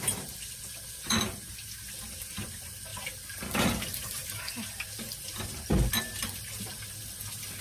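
Hot frying oil in a pan, still sizzling steadily just after the flame is turned off, with several sharp knocks of a utensil against the pan as a stuck fritter is pried out. The loudest knocks come about one, three and a half and five and a half seconds in.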